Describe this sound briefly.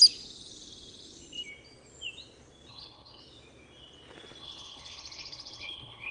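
Tropical forest ambience: assorted birds chirping and calling.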